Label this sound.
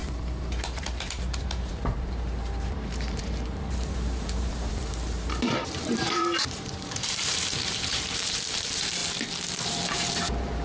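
spatula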